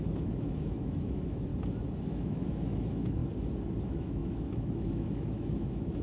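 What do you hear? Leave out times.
Steady road and engine noise inside a car's cabin at highway speed on a snow-covered road, a continuous low rumble that holds level throughout.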